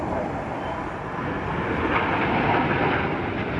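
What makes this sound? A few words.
jet aircraft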